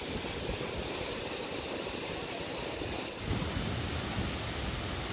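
Waterfall pouring into a rocky pool: a steady hiss of falling water, which grows fuller and deeper a little over halfway through.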